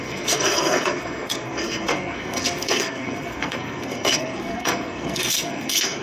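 Spoon stirring prawn curry in a pot just thinned with water, knocking and clinking against the pot at irregular intervals, more often and louder near the end.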